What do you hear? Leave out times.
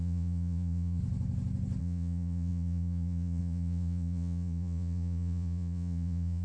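Carbureted car engine running, its throttle worked by hand at the four-barrel carburetor.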